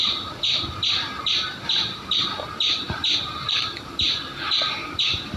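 A songbird calling a short, falling whistled note over and over, evenly, a little more than two times a second.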